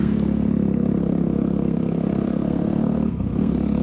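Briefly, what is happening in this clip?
Honda dirt bike engine revving under load.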